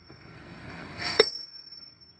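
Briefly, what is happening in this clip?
A sledgehammer striking a long-handled steel stone-splitting chisel set on a boulder.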